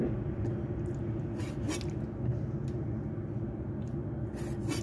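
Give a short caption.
Cleaver slicing raw beef into thin strips on a wooden chopping board: scattered light knocks and scrapes of the blade against the board, over a steady low hum.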